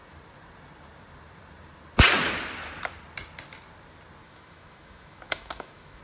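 A single rifle shot from a bolt-action target rifle about two seconds in, its sound ringing away in the echo of an indoor range. A few light metallic clicks follow, and near the end a quick cluster of sharper clicks as the bolt is worked to reload.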